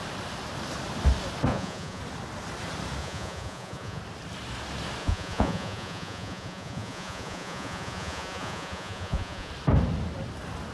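Aerial firework shells bursting in the distance: three pairs of booms, each a smaller thump followed a fraction of a second later by a louder bang, about four seconds apart, the last pair the loudest. Beneath them runs a steady rushing background noise.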